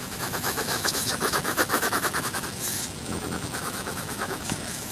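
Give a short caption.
Crayola crayon scribbling on paper in quick, continuous back-and-forth strokes as an area is darkened in.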